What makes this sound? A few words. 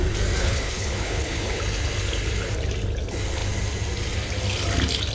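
water tap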